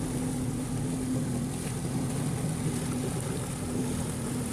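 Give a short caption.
Jet ski engines, among them a 1998 Kawasaki STX-1100's two-stroke three-cylinder, running steadily across the water with a droning hum.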